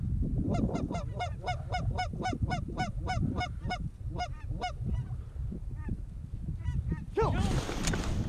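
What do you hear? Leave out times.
Canada geese honking, many short calls in quick succession, over a heavy wind rumble on the microphone.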